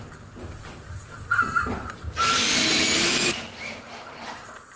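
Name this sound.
cordless drill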